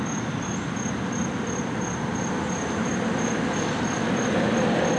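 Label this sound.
insects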